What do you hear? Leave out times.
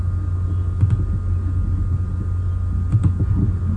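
A few sharp, separate clicks of a computer mouse, over a steady low hum.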